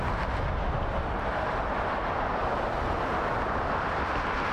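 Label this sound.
jet engine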